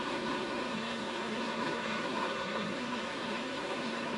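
Metal lathe running steadily, its chuck turning an aluminium workpiece as the tool takes a light final finishing pass: an even machine hum with several steady tones over a hiss.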